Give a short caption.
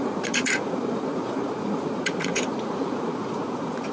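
Scattered light clicks and taps of fingers handling a small die-cast toy tow truck, over a faint steady hiss.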